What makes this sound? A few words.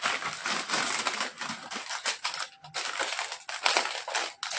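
chip packet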